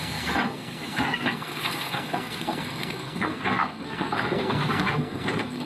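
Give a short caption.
Excavator running steadily at a work site, with repeated clanks and rattles of the bucket and stone through the engine noise.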